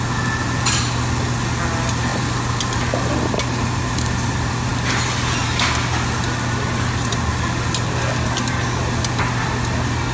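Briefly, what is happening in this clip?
Meat sizzling on a Korean barbecue tabletop grill under a steady low hum from the overhead exhaust hoods, with now and then a clink of metal tongs against the grill and dishes, and faint chatter behind.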